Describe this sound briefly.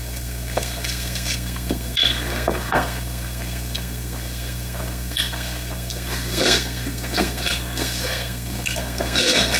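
Sparse eating sounds from a seafood boil: a few small clicks and rustles as seafood shells are picked at by hand, and some chewing.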